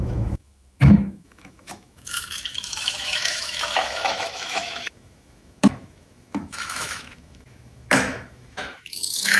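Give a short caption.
Pink mouthwash poured into a clear plastic dispenser reservoir: a splashing pour in several stretches.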